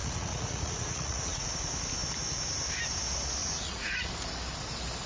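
Pond-side ambience: a steady high-pitched insect drone that steps up in pitch about three and a half seconds in, with two short animal calls about a second apart, the second louder. A low rumble runs underneath.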